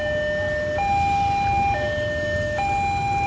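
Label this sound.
crossing alarm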